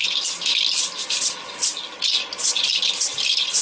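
A hand-held shaker shaken in a loose rhythm, about three short hissing shakes a second.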